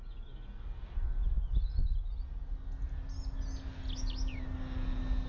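Small birds chirping over a loud low rumble. About two and a half seconds in, a steady hum joins: the brushless electric motor and 11x6 propeller of an E-flite DHC-2 Beaver model plane flying overhead.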